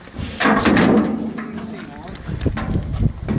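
A 1964 Austin Mini Moke's A-series four-cylinder engine being started: it catches with a loud burst a little under half a second in, then runs with a rough, pulsing idle.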